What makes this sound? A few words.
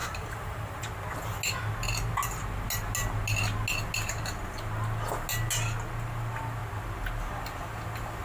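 glass bowl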